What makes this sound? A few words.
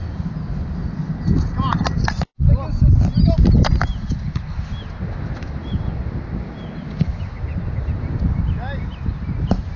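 soccer ball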